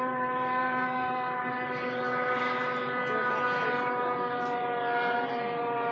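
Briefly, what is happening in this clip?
Snowmobile engine held at high, steady revs as the sled skims across open water, a continuous droning whine that holds nearly the same pitch.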